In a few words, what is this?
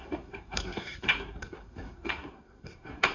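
washing machine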